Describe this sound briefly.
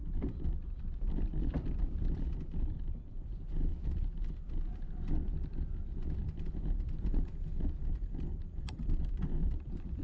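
A bicycle ridden over a rough dirt track, with frequent small rattles and knocks from the bike and steady wind rumble on the action camera's microphone.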